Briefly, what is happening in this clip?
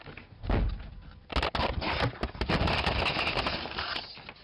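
Cardboard box, paper instruction sheet and wrapping of a toy being handled and unpacked.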